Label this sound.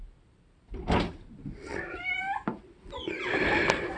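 cat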